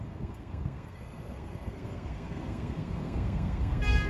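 Petrol flowing from a pump nozzle into a motor scooter's fuel tank: a steady rushing hiss that grows slightly louder toward the end.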